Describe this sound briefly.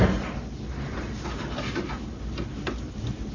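Clicks and taps of a SO-DIMM RAM stick being angled into its slot and pressed down into place.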